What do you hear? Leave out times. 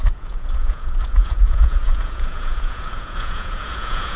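2014 Pivot Mach 5.7 mountain bike riding a dirt singletrack, heard from a bike-mounted camera: wind buffeting and low rumble from the bumps, with sharp clicks and rattles.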